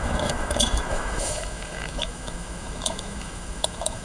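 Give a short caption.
Watchmaker's tools clicking and tapping on the mainspring barrel and parts of a Rolex 3155 watch movement as the barrel cover is opened and the mainspring pressed in.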